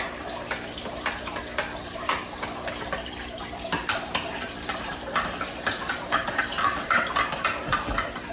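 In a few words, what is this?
spoon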